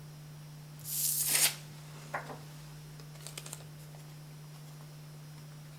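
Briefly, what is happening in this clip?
Paper handling on a wooden tabletop.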